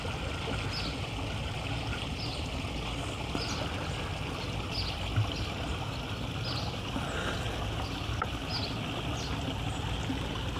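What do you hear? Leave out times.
Water trickling steadily from a small backyard rock-garden waterfall.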